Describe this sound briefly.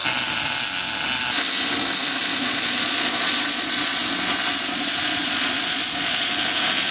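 MIG welder arc welding steel tubing.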